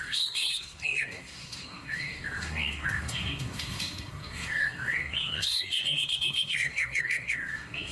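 Male cucak ijo (green leafbird), a contest songbird in singing form, singing loudly: a string of varied chirps and sweeping whistles, with a fast run of rapidly repeated notes about two-thirds of the way through.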